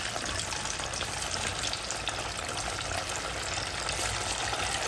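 Marinated fish pieces, coated in corn and rice flour, sizzling in hot oil as they are slid in to deep-fry: a steady hiss with dense fine crackling.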